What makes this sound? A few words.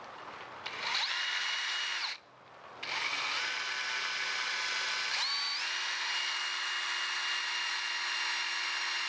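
cordless drill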